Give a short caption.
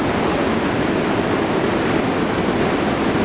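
Steady, loud rushing roar of a New York City Subway train running through the station.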